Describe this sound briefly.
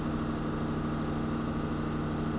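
Fire engine's engine running steadily, heard from inside the cab.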